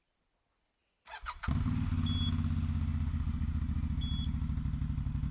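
CFMoto CForce 1000 ATV's V-twin engine cranked by its electric starter, catching about one and a half seconds in and settling into a steady, pulsing idle, its first start after a rollover. Two short high beeps sound over the idle.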